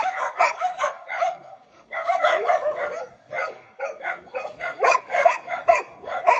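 A big pack of shelter dogs barking and yipping at once, overlapping barks in quick succession, with brief lulls about one and a half and three and a half seconds in.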